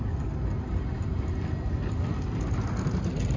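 City street ambience: a steady low rumble of traffic, swelling briefly about two and a half seconds in.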